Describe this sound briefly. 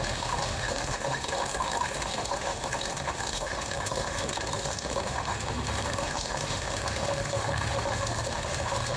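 Water trickling steadily down a small tabletop cascade fountain, spilling in thin streams from one pot into the next.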